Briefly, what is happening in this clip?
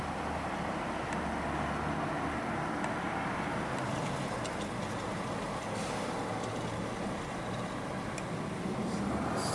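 Steady street traffic noise with a low engine hum.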